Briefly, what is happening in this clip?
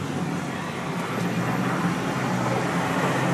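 Pickup truck engine running as it slides and spins its tires through mud, heard from inside another vehicle with its own engine's steady low hum underneath.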